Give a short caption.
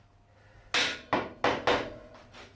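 Mallet tapping the rear axle spindle through the wheel hub of a Triumph Scrambler 1200.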